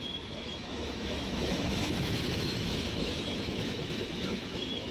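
Passenger train coaches passing close on the adjacent track: a loud, steady rush of wheel and running noise that grows louder about one and a half seconds in.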